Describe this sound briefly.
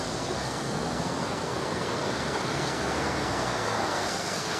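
Street traffic on a rain-wet boulevard: a steady hiss of tyres on the wet road mixed with trams rolling along the rails, with faint whines that rise and fall now and then.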